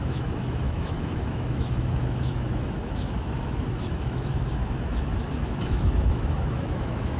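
Outdoor city ambience with a distant electric train running on an elevated line: a steady low rumble and hiss. Faint short high chirps repeat about every two thirds of a second.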